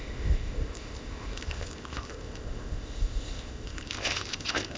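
Wind rumbling on the microphone of a kayak, with water lapping at the hull. Several short sharp sounds come in the second half, while a spinning reel is being cranked in on a hooked fish.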